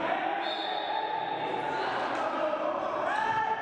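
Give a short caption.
Floorball play echoing in a large sports hall: players' shouts and calls with frequent knocks and clacks of sticks, ball and feet on the wooden floor.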